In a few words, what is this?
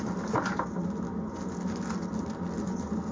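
plastic bag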